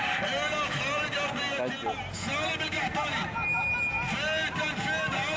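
Continuous human voice with gliding pitch and a few held notes, running without a break.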